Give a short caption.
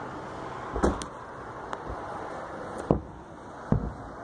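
Distant fireworks going off: about six sharp bangs at irregular intervals, over a steady background noise.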